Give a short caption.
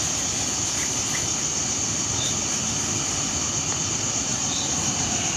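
Insects trilling steadily and high-pitched, with a faint low rustle beneath.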